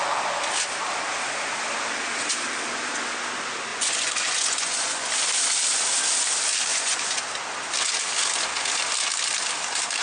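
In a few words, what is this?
plastic bag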